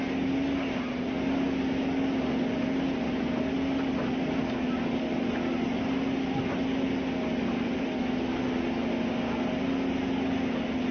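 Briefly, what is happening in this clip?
Ponsse Ergo forestry harvester working a log.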